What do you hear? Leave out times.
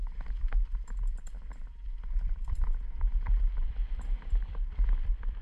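Downhill mountain bike riding over a dirt trail, heard from a helmet-mounted camera: constant wind rumble on the microphone with tyre noise and frequent sharp knocks and rattles as the bike hits bumps.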